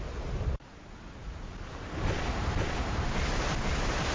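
Ocean surf: a steady rush of breaking waves that cuts out abruptly about a second in, then builds back up over the next second or so and carries on.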